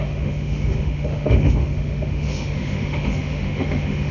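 Steady rumble of a moving Dutch NS Sprinter electric commuter train heard from inside the carriage, wheels on rails with a steady hum under it. A louder thump comes about one and a half seconds in.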